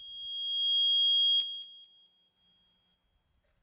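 A public-address microphone feeding back: one high steady ringing tone that swells loud over about a second and a half, is broken by a sharp click, then dies away within about another second.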